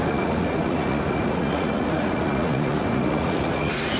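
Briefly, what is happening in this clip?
Metro train running past the platform: a loud, steady rumble with a faint high whine.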